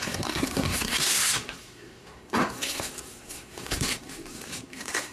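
Perforated tear strip of a cardboard box being ripped open, with one loud tearing rip a little over a second in. Then come a few knocks and scrapes of cardboard and a large card photograph being slid out and handled.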